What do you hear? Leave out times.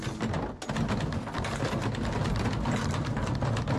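A garbage truck's engine running under its hydraulic cart tipper, which lifts a plastic recycling cart and dumps it into the hopper.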